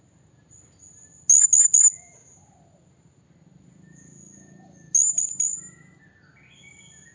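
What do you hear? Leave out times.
Blue-crowned hanging parrot (serindit) giving shrill, high-pitched calls, the call used to challenge a rival.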